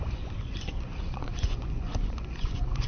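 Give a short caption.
Outdoor wind rumble on the microphone with sea water moving along a concrete seawall, and a few light, irregular clicks.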